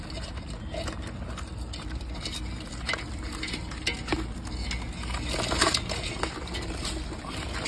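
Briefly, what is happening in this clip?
Live crabs in a metal pot, their shells and legs scraping and clicking against each other and the pot, with scattered sharper clicks.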